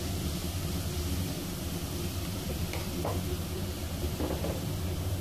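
Chopped onions sizzling in hot oil in a kadai, stirred with a wooden spatula, with a couple of short knocks of the spatula about three seconds in. A kitchen chimney hood runs with a steady hum underneath.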